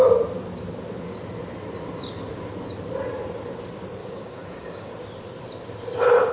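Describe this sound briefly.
A dog barking.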